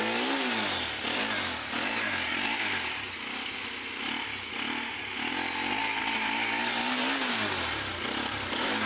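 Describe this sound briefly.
Bajaj Pulsar NS200's single-cylinder engine running through its stock exhaust, revved in a string of quick throttle blips.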